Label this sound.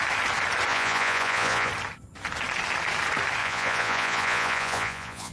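applause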